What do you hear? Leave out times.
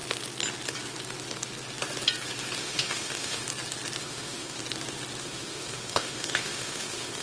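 Chopped onions, peppers and green onions sizzling in oil in an enamelled cast-iron pot, with a steady hiss. A metal ladle stirs them, clinking against the pot now and then.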